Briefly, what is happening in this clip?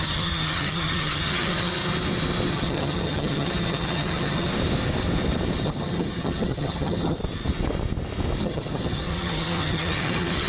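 Multirotor drone's electric motors and propellers whirring in flight, heard from the camera on board, their pitch drifting up and down as the throttle changes, over a steady high whine.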